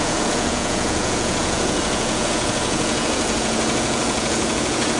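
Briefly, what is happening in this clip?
A steady, unchanging engine-like drone with a low hum.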